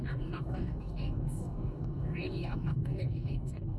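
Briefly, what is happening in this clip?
Steady low rumble of a car's engine and tyres heard from inside the cabin while it is being driven.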